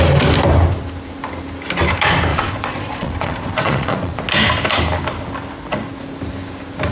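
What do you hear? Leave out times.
Scattered small clicks and knocks of screws and 3D-printed plastic housing parts being handled and fitted by hand.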